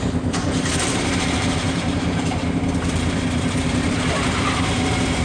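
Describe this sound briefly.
Motorcycle engines idling steadily, a low even hum with no revving.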